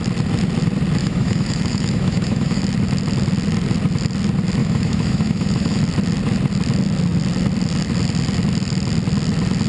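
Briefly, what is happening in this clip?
Dirt-track race car's engine running steadily, heard from inside the cockpit, with no revving up or down.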